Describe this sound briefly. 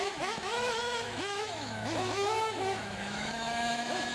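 Two 1/8-scale nitro R/C buggies lapping, their small glow engines revving up and down over and over through the corners.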